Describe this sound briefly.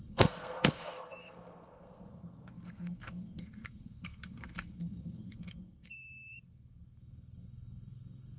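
Shot-timer beep.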